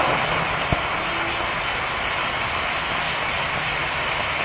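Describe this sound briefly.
Black Cat Turbo Wheel firework spinning and spraying sparks.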